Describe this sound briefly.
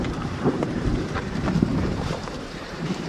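Dirt bike engine running at low speed on a tight wooded trail, rising and falling with the throttle.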